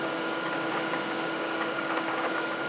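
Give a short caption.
Cabin noise of a Boeing 737-700 taxiing with its CFM56-7B turbofan engines at idle: a steady hum and hiss with several held whining tones, unchanging throughout.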